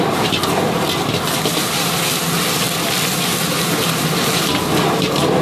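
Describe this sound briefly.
Rice noodles sizzling and frying in a hot, smoking wok, stirred with a metal spatula that scrapes and clicks against the pan many times.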